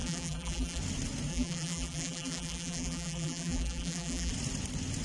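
Heavy rain hitting a car's roof and windshield, heard from inside the cabin as a steady hiss over the car's low engine rumble.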